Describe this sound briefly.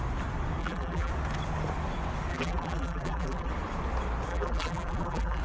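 Footsteps of trail runners climbing a steep, wet, muddy path through grass and undergrowth: irregular short steps over a steady low rumble.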